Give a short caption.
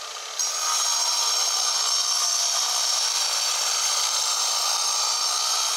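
Angle grinder cutting into a white stone block, a loud, high grinding noise.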